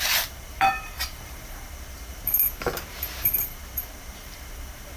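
Stainless-steel plates clinking, with a short scrape at the start, one ringing clink just under a second in and a cluster of sharp taps and clinks a little later, the loudest about two and a half seconds in, as roasted brinjals are handled and peeled on them.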